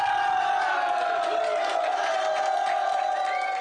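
A group of men shouting one long cheer together, held steady and sinking slightly in pitch.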